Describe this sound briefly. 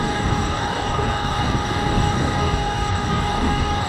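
Electric motor and propeller of an RMRC Penguin FPV plane, heard from the onboard camera.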